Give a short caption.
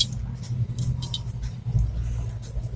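Hands folding and pressing momo dough on a wooden board make short, sharp clicks.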